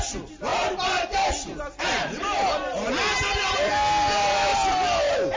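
A large congregation crying out together, many voices shouting at once with hands raised in prayer. Near the end one voice holds a long cry that slowly falls in pitch.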